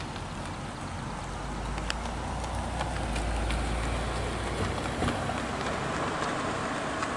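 Steady outdoor background noise: an even hiss over a low rumble that swells in the middle, with scattered faint clicks.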